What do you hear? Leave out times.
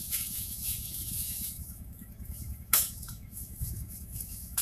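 A steady high hiss over a low rumble, broken by rustling and scattered short clicks as a man handles a cloth bag and fishing gear on wet mud.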